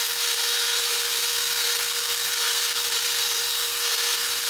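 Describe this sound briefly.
Disc sander grinding a cherry-wood block held against the spinning disc, played back sped up, so it comes out as a high-pitched, steady grinding hiss.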